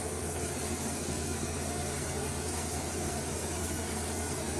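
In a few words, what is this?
abrasive blaster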